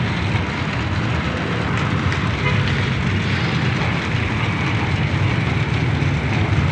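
Steady road traffic noise from the street: an even rumble and hiss with no single pass or event standing out.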